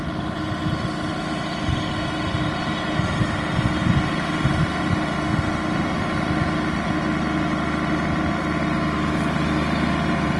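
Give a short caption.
Self-propelled slurry applicator's diesel engine running steadily with its filling arm docked to a feeder tank, gradually growing louder.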